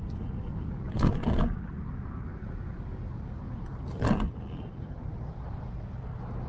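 Bicycle jolting over bumps in the pavement, picked up as sharp knocks through the bike-mounted camera: a quick double knock about a second in and a single one about four seconds in. Underneath is a steady low rumble of wind and rolling.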